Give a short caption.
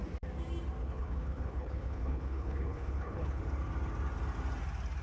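An engine idling steadily, a low even rumble.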